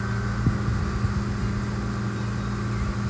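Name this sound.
hum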